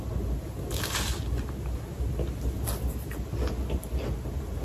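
A person biting into and chewing toast topped with egg salad: small scattered crunches and mouth clicks, with one louder noisy crunch or breath about a second in. A low steady hum runs underneath.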